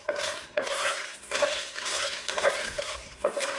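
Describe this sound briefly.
Whole spices (black peppercorns, coriander seeds, fennel, cumin, dried red chillies) being stirred with a wooden spatula in a dry non-stick pan, scraping and rattling in quick repeated strokes as they are dry-roasted on low heat.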